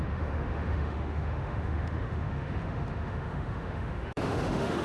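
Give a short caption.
Ocean surf breaking and whitewater washing, a steady rush of water noise.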